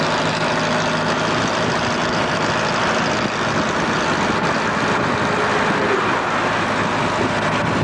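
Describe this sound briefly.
Steady running noise inside the cabin of a vintage car cruising at road speed: engine, tyre and wind noise blended into an even drone.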